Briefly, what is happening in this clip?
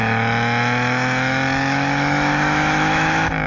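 BMW E46's exhaust, fitted with a cat-back system and a Valvetronic Designs valved muffler, under hard acceleration.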